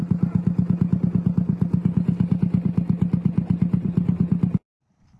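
Motorcycle engine running steadily and loudly close by, with a fast, even pulse. About four and a half seconds in it cuts off suddenly, leaving only faint background noise.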